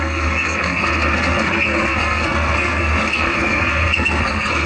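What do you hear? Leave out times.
Off-road race car's engine running steadily under load, heard from inside the open cockpit.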